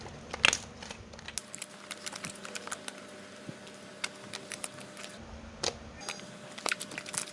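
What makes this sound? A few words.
slime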